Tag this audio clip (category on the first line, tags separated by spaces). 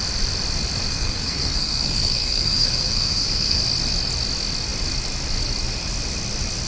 Sound effects > Natural elements and explosions
crickets night nature chirping insects bugs